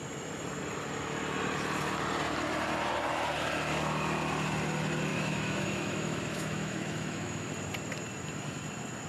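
A motor vehicle passing by: its engine and road noise swell over about three seconds, peak, then fade away slowly.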